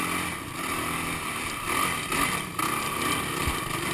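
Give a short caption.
Honda sport quad's engine running under throttle through soft sand, its pitch rising and falling as the rider works the throttle.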